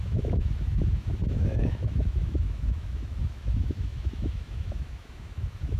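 Wind buffeting a hand-held camera's microphone: an uneven low rumble with short thumps all through.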